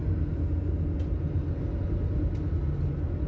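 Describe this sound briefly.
Scania K280UB city bus on the move, heard from inside its rear cabin. Its rear-mounted diesel engine and driveline keep up a steady rumble, with whining tones that glide up and down in pitch several times.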